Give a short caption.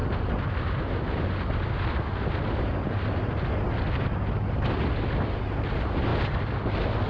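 Wind buffeting the microphone over the steady low drone of a Honda Click 125i scooter's single-cylinder engine, ridden at road speed, with frequent short gusts of wind noise.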